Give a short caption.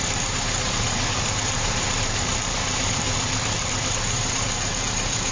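Moskvich 2140's M412 1.5-litre four-cylinder petrol engine idling steadily.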